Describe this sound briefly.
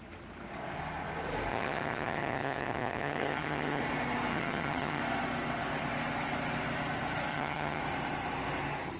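Boom truck's engine speeding up to drive its UNIC crane's hydraulics as the boom is raised by the levers, a steady mechanical drone with steady tones.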